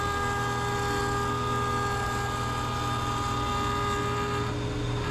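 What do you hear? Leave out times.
A jointer starts up and runs steadily.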